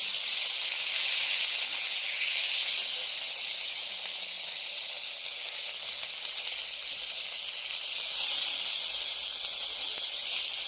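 Marinated chicken pieces sizzling in hot oil in a cast-iron skillet, a steady frying hiss.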